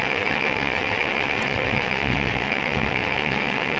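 Steady mechanical hum and hiss with no separate events.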